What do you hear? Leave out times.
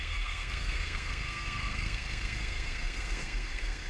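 Racing kart engine running at speed on track, heard from an onboard camera mounted on the kart, steady and loud with heavy low-end rumble.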